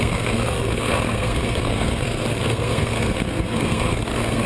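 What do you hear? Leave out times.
Motorcycle engine running at a steady cruise, pitch holding level, with heavy wind and road noise on a bike-mounted camera.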